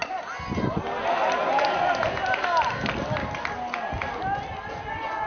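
Several voices of spectators and players calling and talking over one another at a baseball ground, with a few sharp clicks mixed in.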